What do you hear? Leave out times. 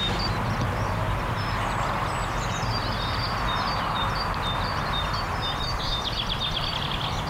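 Small birds chirping and calling, faint.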